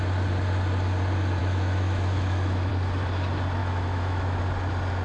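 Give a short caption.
Massey Ferguson tractor engine running steadily with a deep drone.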